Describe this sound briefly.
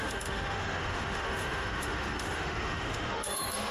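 Heavy truck engine running steadily, an even dense noise with a strong low end.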